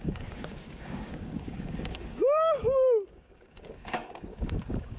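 Mountain bike rolling over a dirt trail: tyre rumble and wind on the microphone, with a few sharp knocks from the bike. About halfway through, a loud two-note whoop from a rider, the first note rising then falling and the second falling.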